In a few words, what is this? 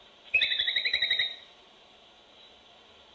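groundhog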